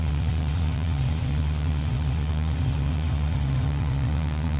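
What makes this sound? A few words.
car engine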